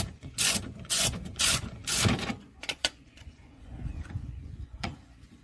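Hand ratchet wrench ratcheting on a brake caliper bolt as it is tightened: about five quick strokes in the first two and a half seconds, then a few single clicks.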